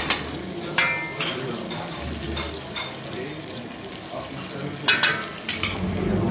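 Food sizzling as it fries, with sharp clinks of metal cooking utensils: a cluster at the start, one or two about a second in, and another cluster about five seconds in.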